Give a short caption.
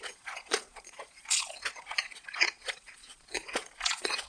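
Close-miked chewing of food.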